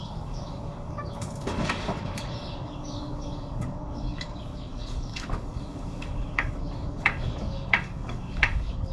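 Scattered sharp clicks and knocks as hands work at the raised rear wheel of a dune buggy, with small birds chirping.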